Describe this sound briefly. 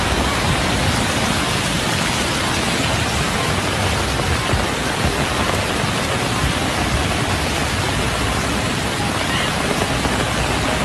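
Flash-flood water rushing, a steady, unbroken noise of fast-flowing muddy torrent and heavy rain.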